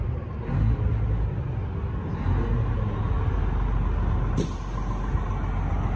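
Heavy diesel truck engine running with a steady low rumble. There is one short, sharp hiss about four and a half seconds in.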